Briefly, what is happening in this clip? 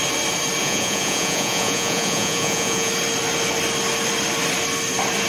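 Einhell TE-VC 18/10 Li cordless wet and dry vacuum cleaner switched on.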